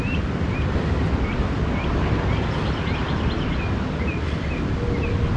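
Ocean surf rolling in, mixed with wind rumbling on the microphone: a steady rush with no breaks.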